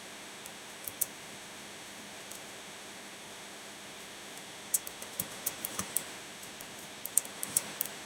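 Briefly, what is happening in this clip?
Computer keyboard keys clicking.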